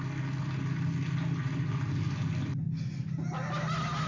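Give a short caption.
Loud, low droning rumble under a steady hiss.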